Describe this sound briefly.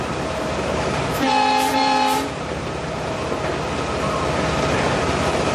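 WDP4B (EMD GT46PACe) diesel-electric locomotive running at speed, heard from inside the cab, with its steady engine and rail noise.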